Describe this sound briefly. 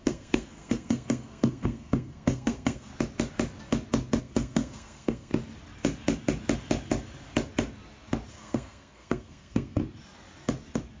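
A rubber mallet tapping a large glazed floor tile down into a wet sand-cement mortar bed to bed and level it: a few scattered knocks.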